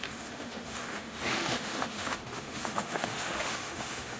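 Rustling of a Milwaukee M12 heated hoodie's fleece fabric under a hand pressing and rubbing over it, a run of soft scratchy brushes that grows louder from about one and a half seconds in.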